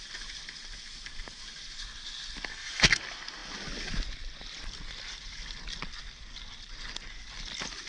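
Seawater splashing and sloshing around a soft-top foam surfboard as small broken waves wash over its nose, with one sharp, louder splash a little before halfway and smaller splashes throughout.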